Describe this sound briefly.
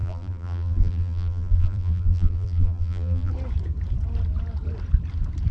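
Wind rumbling steadily on the microphone, with faint irregular ticks and clicks from a spinning reel being cranked as a lure is retrieved.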